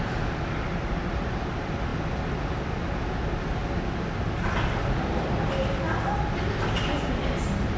Calgary +15 1st St SW bridge
sound of the bridge on the +15 walkway Calgary